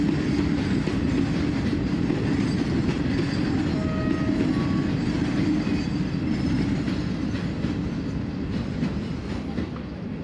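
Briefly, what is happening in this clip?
Freight train wagons rolling past close by, a steady loud clatter of wheels on rails.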